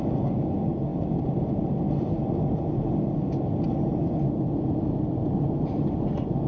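Steady cabin noise inside a Boeing 767 airliner in flight: engine and airflow noise heard from a window seat, an even low rumble that does not change.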